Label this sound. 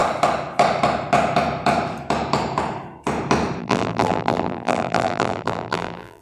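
hammer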